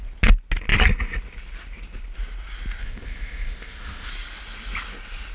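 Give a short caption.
A snowboard sliding and scraping over snow, a steady hiss that swells and fades with the turns.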